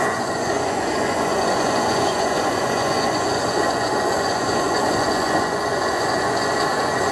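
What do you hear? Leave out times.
Gas blowtorch burning with a steady hiss and a faint whistle, played on a stuck PTO seal housing to heat it free.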